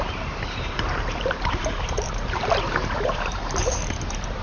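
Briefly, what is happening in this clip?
Stream water running steadily, with a hooked trout splashing at the surface as it is reeled in.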